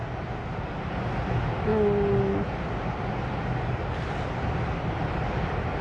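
Steady background room noise, an even low rumble with hiss above it. About two seconds in, a woman gives a short 'mm' while she thinks.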